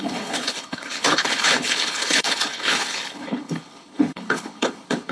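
Plastic courier mailer crinkling and rustling as it is opened and the cardboard box inside is pulled out, with a run of sharp taps and clicks in the last couple of seconds.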